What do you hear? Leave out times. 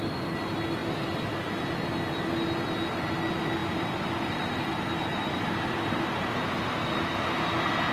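Airbus A330 airliner's jet engines running at low taxi power as it taxis past.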